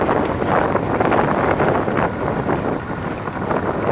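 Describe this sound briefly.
Gusting wind buffeting the microphone, with the engine of a Land Rover Defender underneath as it crawls up a rocky, waterlogged track toward the listener.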